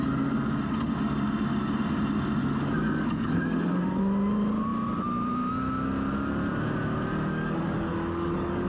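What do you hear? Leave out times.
Northeast dirt modified's V8 engine racing flat out, heard from inside the car. The revs climb and drop again and again as it accelerates down the straights and lifts for the turns.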